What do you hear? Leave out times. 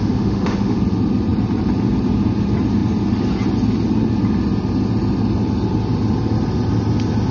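Hitachi crawler excavator's diesel engine running steadily while the arm and bucket work, with a few sharp knocks now and then.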